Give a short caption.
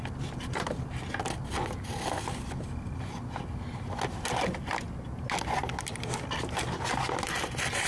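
Ratchet wrench clicking in quick, irregular runs, with some metal scraping, while turning a spark plug in a Ford 5.4 V8. A steady low hum runs underneath.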